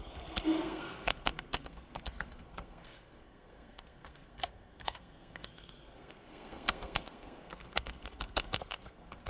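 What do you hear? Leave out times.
Computer keyboard typing in several quick bursts of keystrokes, with short pauses between the bursts.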